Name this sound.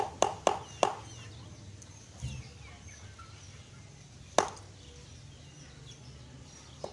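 chicken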